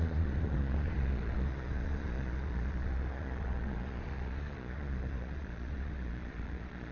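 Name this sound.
diesel train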